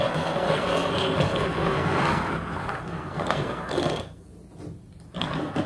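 Small plastic wheels of a toy tandem bicycle rolling and rattling across a wooden tabletop, a dense run of fine clicks. The rattle stops for about a second partway through, then starts again.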